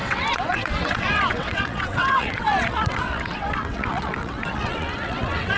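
Voices of players and spectators calling out across an open grass soccer pitch, short high-pitched shouts with no clear words, over an open-air background, with a few sharp knocks in the first half.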